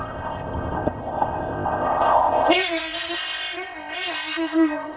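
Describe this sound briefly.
WAP-4 electric locomotive hauling an express at speed.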